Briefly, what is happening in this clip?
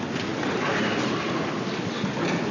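Congregation and clergy settling into their seats.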